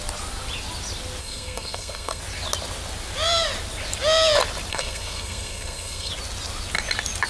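Small sharp clicks and taps from handling a Canon EF 50 mm f/1.8 STM lens and its plastic caps, scattered through and bunched near the end. Two short bird calls, each rising and falling, come about three and a half and four and a half seconds in.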